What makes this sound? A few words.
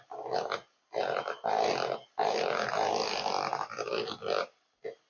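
hand mixer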